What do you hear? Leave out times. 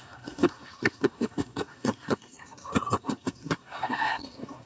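Chef's knife chopping onion and garlic on a cutting board.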